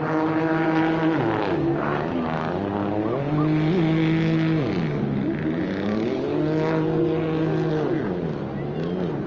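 Several racing aquabike (personal watercraft) engines running at high revs, their pitch rising and falling over and over as they speed up and back off, overlapping one another.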